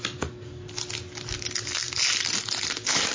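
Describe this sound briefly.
Foil Pokémon booster pack wrappers crinkling as they are torn open and handled, with trading cards flicked and slid through by hand. The crackling comes in spells.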